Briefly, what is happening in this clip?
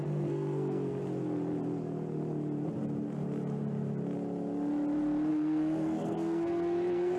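Ford 5.0L Coyote V8 in a Mustang race car running hard on track, heard from inside the car.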